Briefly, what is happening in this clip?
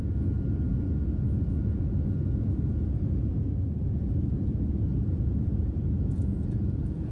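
Jet airliner cabin noise.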